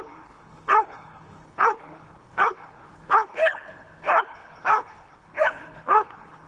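A dog barking repeatedly: about ten sharp barks, a little under a second apart.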